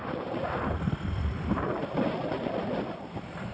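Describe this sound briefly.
Wind buffeting the microphone of a camera riding along on a bicycle, a loud rushing noise that swells and drops in gusts.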